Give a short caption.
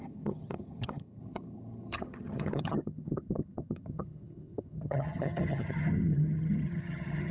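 Suzuki DF40 three-cylinder four-stroke outboard motor running.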